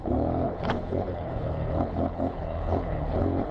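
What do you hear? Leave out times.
Dual-sport motorcycle engine running as the bike is ridden along a sandy dirt trail, with steady low wind rumble on the helmet microphone and uneven jostling from the rough ground.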